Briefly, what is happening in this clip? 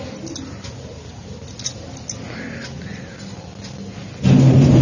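Light, scattered clinks and jingles, as of bangles on fast-moving wrists.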